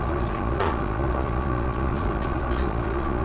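Steady electric hum of a kitchen appliance motor, with a single sharp knock of something hard being set down about half a second in and another at the very end.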